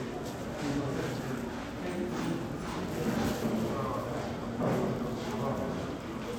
Office ambience
An open office building with sounds of people walking, talking and working with office materials.